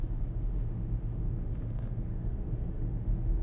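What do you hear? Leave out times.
Car driving at speed on a highway, heard from inside the cabin: a steady low rumble of engine and tyres with road hiss above it, and a few small clicks.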